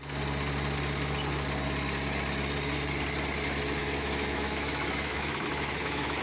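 Sonalika DI-745 tractor's diesel engine running steadily at a constant speed, a low even chugging with no revving.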